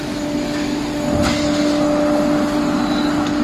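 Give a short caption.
ATC CNC router machine running with a steady humming tone over machine noise.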